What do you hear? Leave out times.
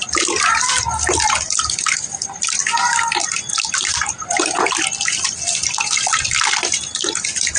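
Hands squeezing and breaking up lumps of red geru clay and sand in a plastic bucket of water: irregular splashing, sloshing and dripping as the clay dissolves.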